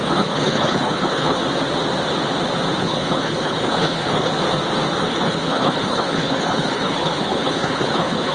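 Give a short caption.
2000 Miyano LM-21 four-spindle CNC turning center running with its chucks spinning: a steady, even machine noise without breaks.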